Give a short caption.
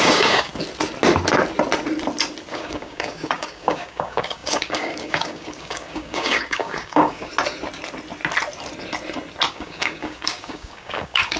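Close-up eating sounds: chewing and smacking mouthfuls of pork stir-fried rice, with many small clicks.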